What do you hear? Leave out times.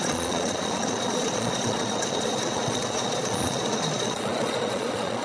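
Machine tool cutting metal on a compressor crankshaft: a steady, loud machining noise with high-pitched whines.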